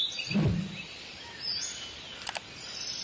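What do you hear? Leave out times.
Birds chirping over a steady rush of river water.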